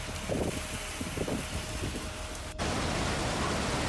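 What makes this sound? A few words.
floodwater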